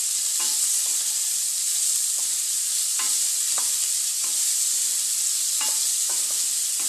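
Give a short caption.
Chopped onions sizzling in hot oil in a nonstick kadhai.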